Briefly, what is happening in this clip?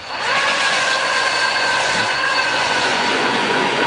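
Electric ice auger drilling a hole through river ice, its motor whining steadily.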